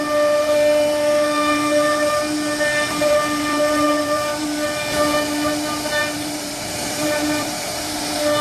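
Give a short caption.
CNC router spindle running with a steady high whine as its bit carves a relief pattern into a wooden door panel, with hissing cutting noise from the wood.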